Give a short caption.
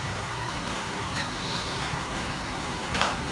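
A pot of chicken adobo with boiled eggs simmering on the stove, giving a steady bubbling hiss.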